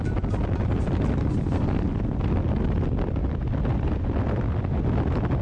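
Freefall wind rushing over the camera flyer's microphone during a tandem skydive: a loud, steady roar with no let-up.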